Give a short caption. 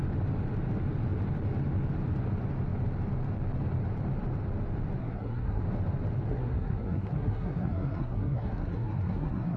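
Combine harvester running steadily while harvesting standing corn: a loud, constant, low machine noise of engine and threshing.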